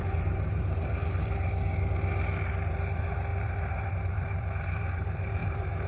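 Land Cruiser safari vehicle driving: steady engine and road rumble that cuts off abruptly shortly before the end.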